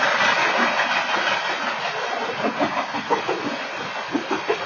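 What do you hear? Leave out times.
Freight train's covered hopper cars rolling past, a steady rumble of wheels on rail that gradually fades.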